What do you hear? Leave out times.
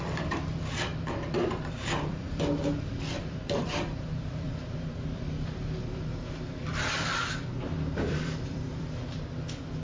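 Hand work with tiles and tools on a bare concrete floor.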